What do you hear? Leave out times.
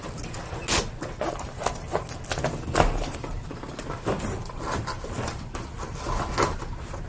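Wire guinea pig cage panels being handled and parts snapped onto them: irregular clicks, rattles and knocks of metal wire and plastic.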